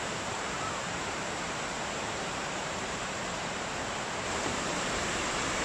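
Steady rush of water over rocks and small waterfalls in a shallow, boulder-strewn stream.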